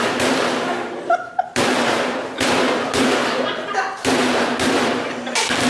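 Open-hand slaps on a raw chicken breast lying on a plate: about seven sharp smacks, unevenly spaced roughly a second apart, with laughter between them.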